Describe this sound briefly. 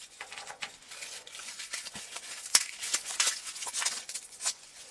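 Dry birch bark being torn and peeled by hand for fire tinder: irregular crackling tears, rustles and a few sharp snaps.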